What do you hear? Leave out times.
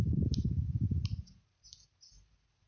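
Slotted spatula working a thick potato and fish-roe cutlet mixture in a nonstick frying pan.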